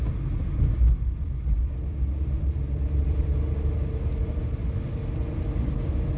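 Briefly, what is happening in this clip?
Car running on the road, heard from inside the cabin.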